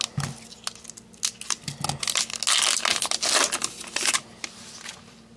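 A trading card pack wrapper being torn open and crinkled by hand, a run of crackling bursts that are loudest about halfway through as the stack of cards is pulled out, then dying away near the end.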